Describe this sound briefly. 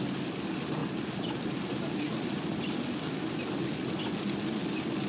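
Rain hitting a car's roof and windshield, heard inside the cabin while driving, over steady road and engine noise, with many scattered drop ticks.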